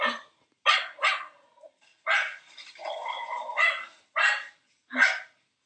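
A dog barking repeatedly: about eight short barks at irregular spacing, with one longer, drawn-out bark in the middle.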